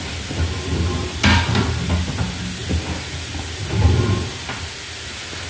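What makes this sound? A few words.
sewer camera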